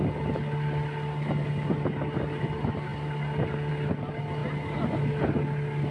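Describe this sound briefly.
Motorboat engine running at a steady drone as the boat cruises, with a constant low hum, over a rough rush of wind and water.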